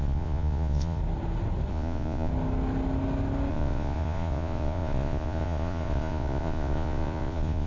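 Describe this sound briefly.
Inside the cabin of a 2003 Mercury Grand Marquis LS at highway speed, its 4.6-litre modular V8, road and wind noise are loud and steady as the car accelerates past about 60 toward 90 mph.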